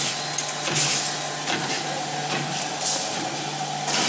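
Automotive fastener production machine running with a steady hum, and a sharp knock from its stroke roughly once a second.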